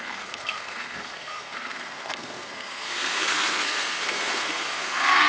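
Gentoo penguins calling, with short faint calls early on and a loud, drawn-out braying call from about five seconds in. A rushing wash of noise rises through the middle.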